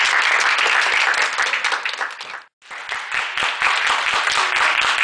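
A small audience applauding, many hands clapping at once. The applause breaks off abruptly for a moment about two and a half seconds in, then starts again.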